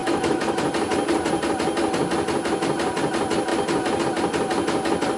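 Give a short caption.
CNY E900 computerized embroidery machine stitching at a steady fast needle rhythm.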